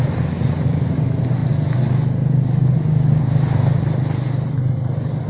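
Steady low hum of a distant engine over faint open-air ambience.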